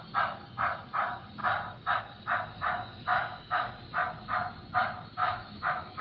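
Sound-equipped model locomotive chuffing evenly, about two and a half chuffs a second, as the train creeps along at low speed.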